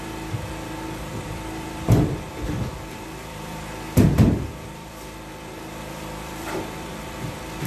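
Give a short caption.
Irregular wooden knocks and thumps as a large OSB sheet is shifted and pushed into place against a wall, over a steady hum.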